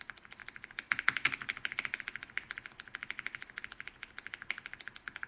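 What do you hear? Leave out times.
Typing on a Gamakay 87 mechanical keyboard with TTC Orange linear switches (red stem, 3-pin) lubed with 205g0: runs of rapid keystrokes with a few short pauses between them.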